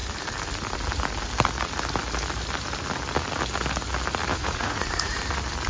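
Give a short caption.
Steady rain falling, many nearby drops heard as fine ticks.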